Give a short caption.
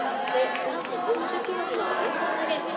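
Crowd of spectators' voices, many people talking at once in a steady babble with no single clear speaker.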